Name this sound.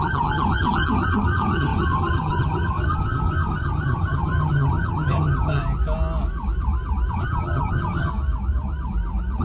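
siren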